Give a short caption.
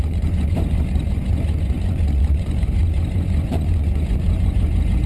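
Rat rod's exposed engine idling and running at low speed with a loud, steady, low pulsing rumble, heard from inside the cab.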